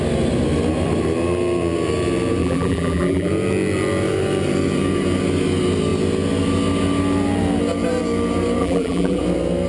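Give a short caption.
Several sport motorcycle engines revving hard at once during burnouts, their pitches rising and falling as the riders work the throttles.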